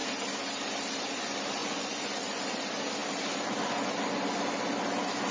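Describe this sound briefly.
Engine-driven sawmill circular saw with a 60-inch blade, ripping a plank into a thin one-inch board.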